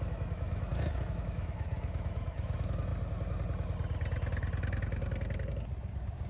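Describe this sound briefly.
Indian Chieftain Dark Horse's Thunder Stroke 116 V-twin engine running, loud and low.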